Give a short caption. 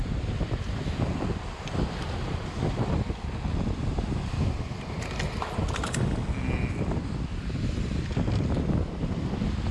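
Wind buffeting the camera microphone in a steady low rumble, with waves washing on rocks underneath.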